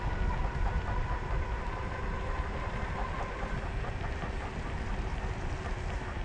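Steady wind rush buffeting the microphone of a camera on a moving bicycle, with tyre noise on the paved trail. A faint high whine fades out about a second in.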